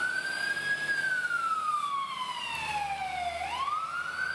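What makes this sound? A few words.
fire engine siren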